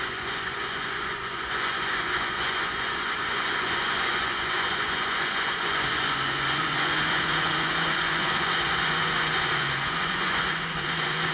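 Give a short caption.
Motorcycle engine pulling away and accelerating through several upshifts.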